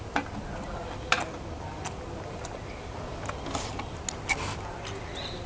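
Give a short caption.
Eating sounds.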